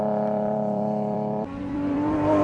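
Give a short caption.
BMW E46 3 Series coupe's engine revving hard on a slalom run, its pitch rising and falling with throttle and gear changes, with some tyre squeal in the turns.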